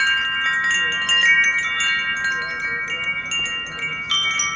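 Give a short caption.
Wind chimes ringing, struck again and again with the notes hanging on and overlapping.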